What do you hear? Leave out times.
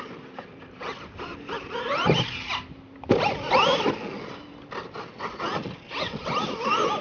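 RC monster truck's motor whining up and down as the throttle is worked, with repeated louder surges as the truck drives and jumps on a dirt course.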